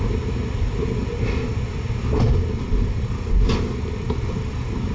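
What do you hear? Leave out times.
Mother cat purring steadily while nursing her kittens: a low, continuous rumble.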